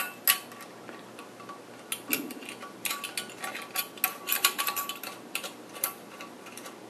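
Light metallic clicks and clinks of a steel rain-tight EMT connector and its lock nut against a metal electrical box as they are handled, many small ticks coming in clusters.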